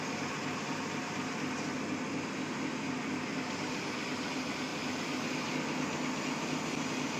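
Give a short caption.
High-speed four-lane napkin paper folding machine running steadily.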